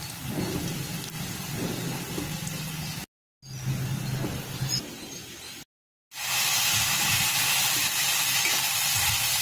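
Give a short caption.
Chopped onions, and later tomatoes, sizzling in hot oil in an aluminium pressure cooker as they are stirred. The sizzle is heard in several short stretches broken by brief silences.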